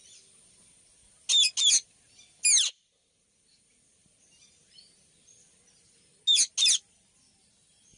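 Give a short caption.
Indian ringneck parakeets screeching.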